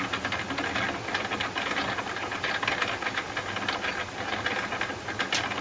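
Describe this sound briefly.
Small motorized rotating display stand turning under model locomotives. Its drive gives a faint hum and dense, soft, rapid clicking.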